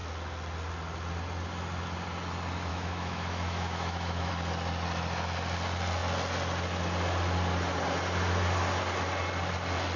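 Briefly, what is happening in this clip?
Heavy vehicle engine running with a deep steady drone and road noise, growing louder through most of the stretch as it draws closer.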